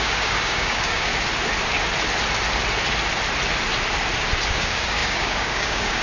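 Heavy rain falling steadily, a constant hiss with a few sharper drop impacts.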